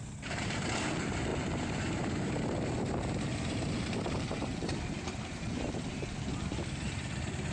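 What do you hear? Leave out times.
Motorcycle engines running close by, mostly Harley-Davidson V-twins, a steady loud rumble under an even wash of outdoor noise.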